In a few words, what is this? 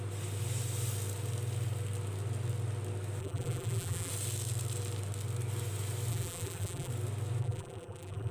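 batter sizzling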